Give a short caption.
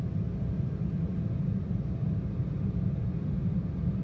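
Airliner cabin noise during takeoff and climb: the engines and airflow make a loud, steady low rumble, with a faint steady hum above it.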